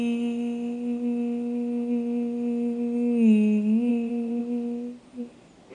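A woman humming one long, low sustained note, steady in pitch, dipping briefly a little past the middle and stopping shortly before the end.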